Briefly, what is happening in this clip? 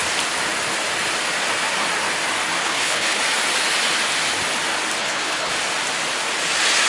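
Heavy rain pouring down on a paved street during a thunderstorm, a steady hiss.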